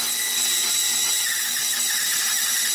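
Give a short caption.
Craftsman band saw running and cutting through a wooden 2x4 block.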